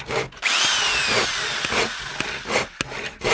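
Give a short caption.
Workshop tool sounds.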